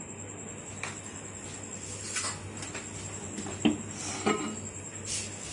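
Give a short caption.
Kitchen dishes and utensils clinking and knocking as they are handled: a string of separate knocks.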